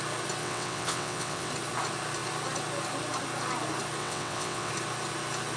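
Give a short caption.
KitchenAid stand mixer running steadily, its motor humming as the whisk beats egg whites to a foam in the steel bowl.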